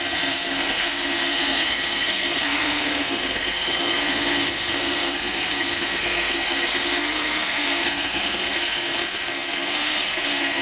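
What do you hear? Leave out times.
Homemade electric sawmill running steadily as its blade cuts lengthwise through a Torrey pine log, a steady high whine over the noise of the cut.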